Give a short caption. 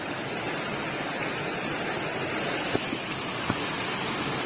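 Waterfall: a steady rush of falling water, with a few light clicks.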